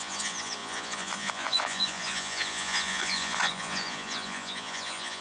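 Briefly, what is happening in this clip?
Hooves of a walking horse on a sand arena, faint and irregular.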